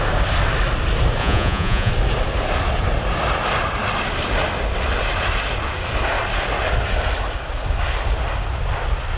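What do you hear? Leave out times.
Jet airliner passing the runway.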